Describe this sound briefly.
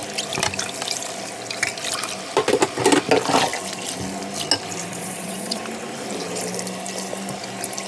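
Kitchen tap running into the sink while dishes are washed, with clinks and knocks of dishes and utensils throughout.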